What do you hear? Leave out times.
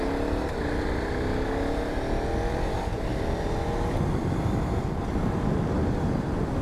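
KTM 990 Super Duke's V-twin engine accelerating.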